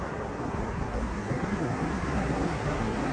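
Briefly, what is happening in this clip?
Steady surf washing onto a sandy beach, with wind rumbling on the microphone.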